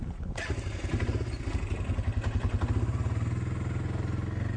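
An ATV engine pulls away about half a second in and keeps running at low speed. It is towing a log arch with a 10-foot log hung fully off the ground, and it takes hardly any power to move the load.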